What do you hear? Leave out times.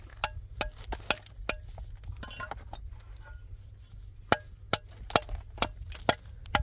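Hard objects clinking together.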